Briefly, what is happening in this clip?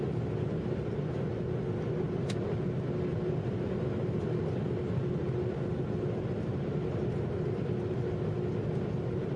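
Jet airliner cabin noise during the climb after takeoff: a steady engine and airflow roar with a constant droning hum.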